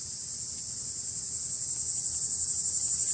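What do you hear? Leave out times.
Continuous high-pitched chorus of singing insects in a garden, gently swelling and fading.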